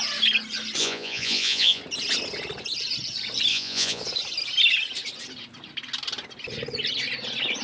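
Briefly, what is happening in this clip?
A flock of budgerigars chattering and warbling nonstop, a dense mix of overlapping chirps and squeaks with scattered short clicks.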